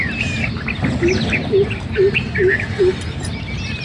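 Birds chirping, with many short, quick chirps. In the middle comes a run of five low, evenly spaced calls about half a second apart.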